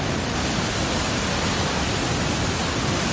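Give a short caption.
Brown floodwater of a swollen river rushing past in a steady, loud torrent.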